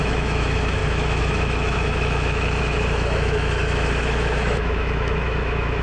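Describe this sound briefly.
Steady drone of an engine running at constant speed: a low hum with a few held tones above it, unbroken throughout.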